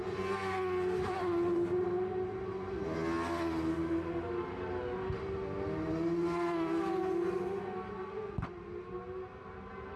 Leicester, UK - british superbikes 2002 ... supersport 600s ...
british superbikes 2002 ... supersports 600s practice ... mallory park ... one point stereo mic to minidisk ... date correct ... time not ...